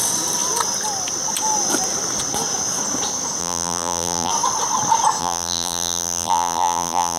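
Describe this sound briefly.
Chickens clucking.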